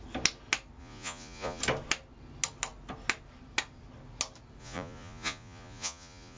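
Capstan turret head on a 7x14 mini lathe being turned round by hand through its tool stations, giving a run of sharp metallic clicks, about two a second at uneven spacing.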